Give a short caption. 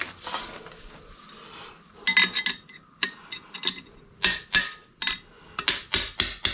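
Metal hand tools and parts clinking and knocking.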